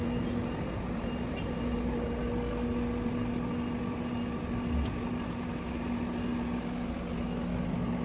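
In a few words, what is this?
paver engine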